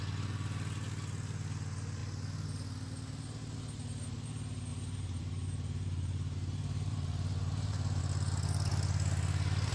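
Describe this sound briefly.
Toro 42-inch TimeCutter zero-turn riding mower and the two 22-inch walk-behind mowers it tows, their engines running together while cutting grass.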